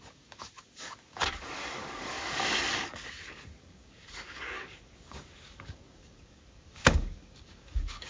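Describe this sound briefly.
Gloved hands handling paperboard packaging: soft rustling and sliding of paper and card, with a few light taps.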